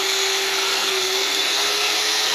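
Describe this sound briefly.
Electric hand mixer whipping egg whites in a glass bowl.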